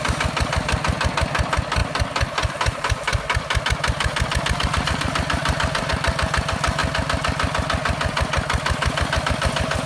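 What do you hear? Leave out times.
Single-cylinder diesel engine of a Hinota HG Gold 155 DI walking tractor running under load as it pulls a plough through dry soil, with a rapid, even firing beat.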